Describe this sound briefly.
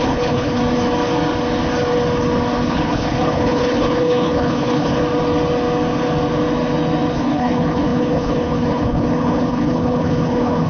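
Claas Jaguar self-propelled forage harvester chopping standing maize for silage, with a tractor running alongside.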